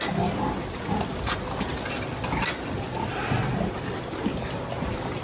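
Pigs in a pen with steel crate bars: a few sharp metallic clicks and knocks from the bars, with low grunting between them.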